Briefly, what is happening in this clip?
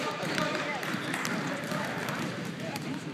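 Several basketballs bouncing on a hardwood gym floor as children dribble, the bounces coming irregularly and overlapping one another.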